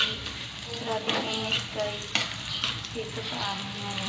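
Chopped garlic sizzling in hot oil in a wok while a metal ladle stirs it, scraping and clicking against the wok now and then.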